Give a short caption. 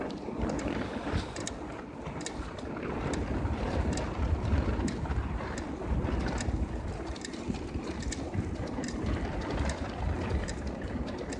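Bicycle riding on asphalt, heard from a camera on the handlebars: wind buffeting the microphone and tyre noise.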